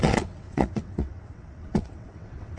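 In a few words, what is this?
come-along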